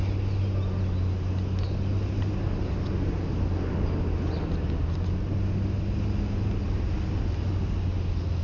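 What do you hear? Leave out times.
Steady low rumble of city street traffic and moving-air noise heard from a bicycle riding along the street, with no sharp events.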